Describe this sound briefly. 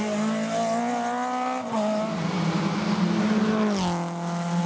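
Rally cars with turbocharged four-cylinder engines, among them a Mitsubishi Lancer Evolution X and a Subaru Impreza, driven hard one after another. The engine pitch rises and falls again and again as the drivers rev, brake and change gear.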